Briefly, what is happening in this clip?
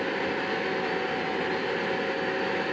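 Circular saw running steadily with a constant whine as it is pushed along the guide rail, cutting a 45-degree miter through a sheet panel.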